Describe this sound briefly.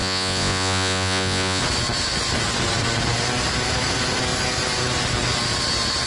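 Angle grinder with a flap disc grinding down a weld on a steel blade.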